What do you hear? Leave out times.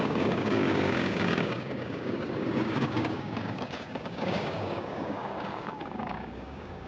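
Pickup truck with a front snow plow driving through a snowy lot.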